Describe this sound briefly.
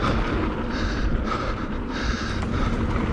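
Mountain bike descending a rough downhill trail: wind rushing over a helmet chin-mounted camera's microphone, with tyre noise and the bike's rattles and knocks over the bumps.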